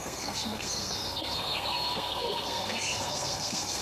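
Small birds chirping and trilling in quick, high runs, with a faint low rumble underneath.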